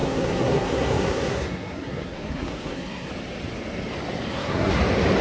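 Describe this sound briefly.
Sea waves breaking and washing up a sandy shore.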